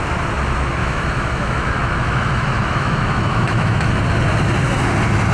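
Boeing 787-8's twin turbofans at takeoff thrust, heard from a distance as a steady jet roar while the airliner lifts off and climbs away. The low rumble grows a little louder about halfway through, and two faint clicks come about three and a half seconds in.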